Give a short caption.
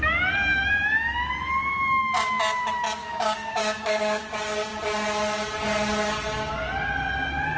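Fire engine responding with its siren wailing up and down.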